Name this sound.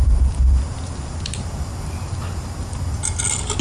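knife scraping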